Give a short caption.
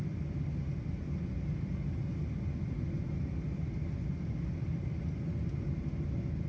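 Steady cabin rumble of a Boeing 777-200ER, engines and airflow heard from inside the passenger cabin, with a faint steady hum above it.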